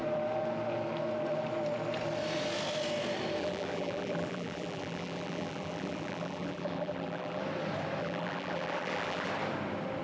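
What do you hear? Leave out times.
Street noise during an e-bike ride: a steady hum and whine from the bike, with hissy rushes of passing traffic or wind now and then.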